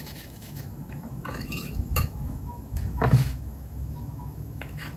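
Soft knocks and scrapes of kitchen handling: a knife cutting a red onion over a stone molcajete, and a wooden spoon stirring the chopped onion into the salsa against the stone. Two clearer clicks come about two and three seconds in.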